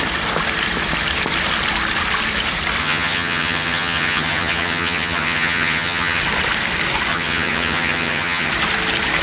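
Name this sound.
river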